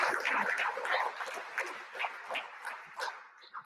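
A congregation applauding. The clapping is loud at first, then thins to scattered claps and dies away toward the end.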